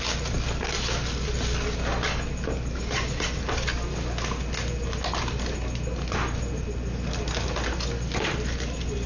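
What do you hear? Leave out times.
A cardboard trading-card hobby box of Panini Select baseball being opened and its packs pulled out and stacked, with irregular light taps, clicks and rustles of cardboard and packs being handled. A steady low hum runs underneath.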